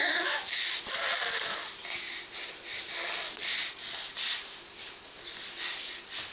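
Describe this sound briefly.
A baby's breathy huffing and soft babbling in short bursts while crawling.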